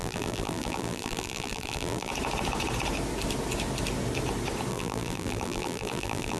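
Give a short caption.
Lubed silent mechanical keyboard switches (ink Gateron Silent Black and Zilent v2) pressed over and over in quick runs with short pauses, each press a soft, muted clack.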